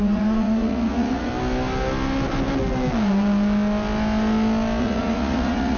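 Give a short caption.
Honda Civic Si's K20 2.0-litre naturally aspirated four-cylinder pulling hard through the gears of its six-speed manual, heard from inside the cabin.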